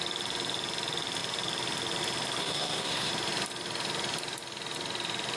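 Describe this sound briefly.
Milling machine spindle running while an end mill cuts a pocket in a white plastic block.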